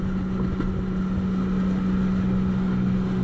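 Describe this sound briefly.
Jet ski engine running at a steady speed: a constant-pitched drone over a broad rushing noise.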